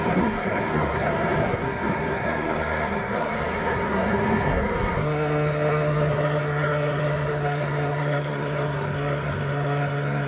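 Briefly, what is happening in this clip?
Small boat's outboard motor running steadily at cruising speed, one unchanging drone, with water rushing along the hull.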